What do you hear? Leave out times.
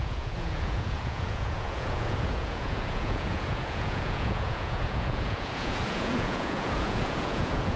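Rushing whitewater of a river rapid, with wind buffeting the microphone in a low rumble.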